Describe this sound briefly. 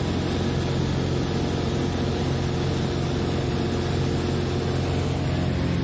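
Sonex light aircraft's piston engine and propeller in cruise, a steady drone heard from inside the cockpit.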